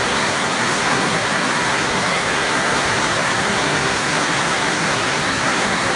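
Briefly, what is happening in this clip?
Fast stream water pouring over a rock ledge into whitewater rapids: a steady, unbroken rush of water.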